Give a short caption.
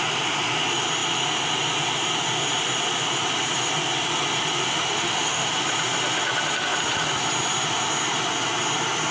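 ATR 72 turboprop airliner's Pratt & Whitney PW127 engines running steadily on the ground with propellers turning: a steady high whine over a broad rushing noise.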